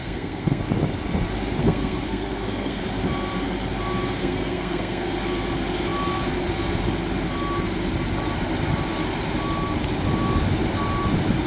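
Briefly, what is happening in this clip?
Multilift cane-bin truck reversing.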